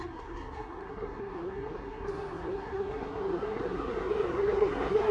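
PolRegio EP07P electric locomotive pulling away with its passenger coaches. It makes a steady whine that climbs slowly in pitch as it gathers speed, while the running noise of wheels on rail grows louder.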